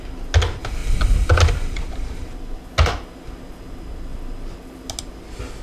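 Keystrokes on a computer keyboard: a few separate presses with pauses between them, the loudest about a half, one and a half and three seconds in.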